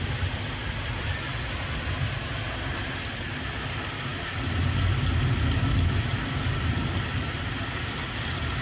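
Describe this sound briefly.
Heavy thunderstorm.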